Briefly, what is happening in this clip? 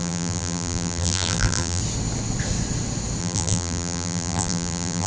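A few scattered clicks and taps from a computer keyboard and mouse, with a faint steady hum between them.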